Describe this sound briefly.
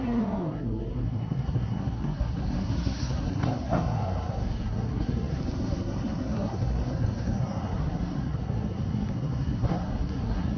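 Sport motorcycle engine running on the road, with wind rush. The engine pitch drops sharply a few times.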